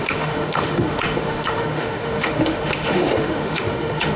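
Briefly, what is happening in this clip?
A person chewing crunchy food close to the microphone.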